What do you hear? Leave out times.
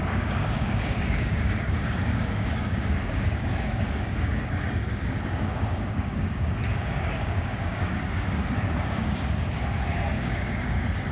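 Freight cars of a garbage train, flatcars carrying open-top waste containers, rolling steadily past: continuous steel-wheel-on-rail noise, heaviest in the low end.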